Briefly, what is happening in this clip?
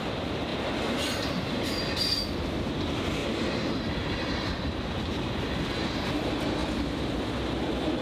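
Freight cars rolling past at close range: a steady heavy rumble of steel wheels on rail.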